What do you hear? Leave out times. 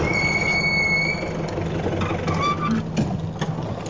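Open-top jeep's engine running as it pulls up and slowly fading.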